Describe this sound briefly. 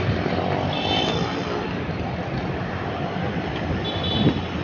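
Street traffic noise: a steady hum of passing vehicles on a city road.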